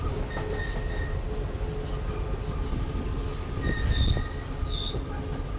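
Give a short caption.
Train in motion heard from on board: a steady, loud low rumble of steel wheels on the rails, with thin high wheel squeals coming and going.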